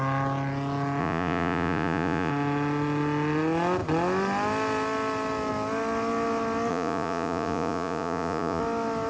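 Toyota 4A-GE inline-four with individual throttle bodies and a two-foot open exhaust driving a longtail boat, running at high revs. About four seconds in its pitch jumps sharply higher and then holds steady. The owner calls the sound 'sick'.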